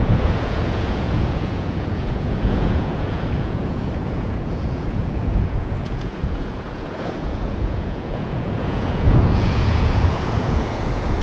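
Ocean waves washing against a rocky shoreline, a steady rushing surf with a louder surge about nine and a half seconds in, with wind buffeting the microphone. The sound cuts out briefly near the end.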